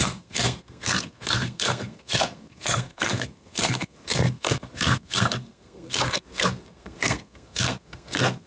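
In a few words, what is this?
slime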